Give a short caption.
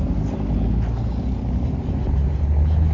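City street traffic: cars driving past, a steady low rumble.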